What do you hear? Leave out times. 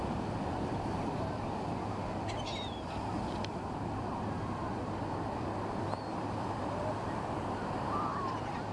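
Steady wash of ocean surf.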